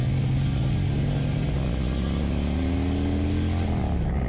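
Harley-Davidson Road Glide's Milwaukee-Eight V-twin engine running under load at highway speed. Its pitch climbs steadily, then falls away about four seconds in. Wind rush sounds on the microphone throughout.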